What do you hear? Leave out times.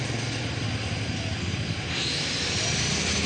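Steady low hum of background traffic.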